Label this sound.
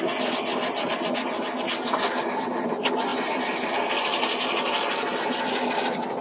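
gas torch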